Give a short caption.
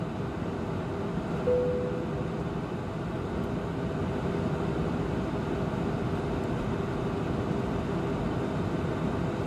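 Steady noise inside an airliner cabin in cruise flight, the jet engines and airflow heard from a window seat over the wing.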